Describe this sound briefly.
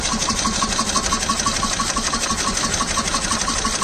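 1923 BMV (Björneborgs Mekaniska Verkstad) 10 hp single-cylinder stationary farm engine running steadily with a rapid, even beat.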